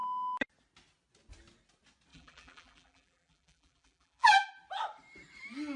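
A short steady bleep just after the start. Then, about four and a half seconds in, a sudden very loud, high-pitched sound lasting about half a second, in two parts, followed by voices.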